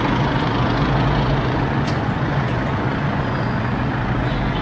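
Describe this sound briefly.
Departing passenger train rumbling away along the tracks, slowly fading into a steady low hum.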